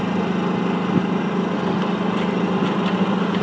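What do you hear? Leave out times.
Race car engine idling steadily, an even low hum.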